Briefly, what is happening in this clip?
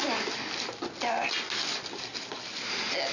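Plastic shrink wrap crinkling and tearing as it is pulled off a cardboard board game box, in a run of short crackles.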